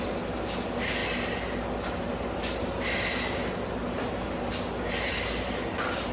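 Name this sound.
breathing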